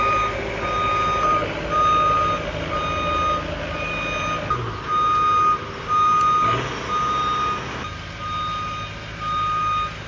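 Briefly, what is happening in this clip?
A vehicle's reversing alarm beeping over and over above a running engine.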